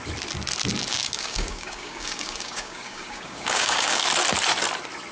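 Thin plastic bag crinkling as it is handled, with faint rustles at first and a loud burst of crinkling about three and a half seconds in.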